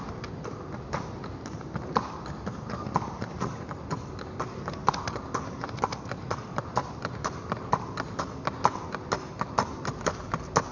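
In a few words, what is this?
horse hooves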